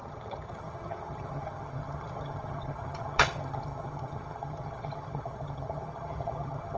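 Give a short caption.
Distilled flush water gurgling and bubbling through a motorcycle's cooling system as it drains.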